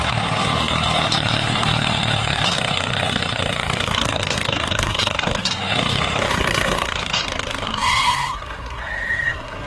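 Tractor engine running steadily with a low hum, dying away about seven seconds in. A short beep sounds about a second later, followed by a thin high tone.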